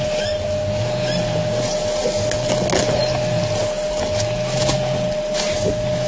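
African elephant feeding on grass close to the microphone: a few short, sharp snaps of grass being pulled and torn, over a steady electrical hum.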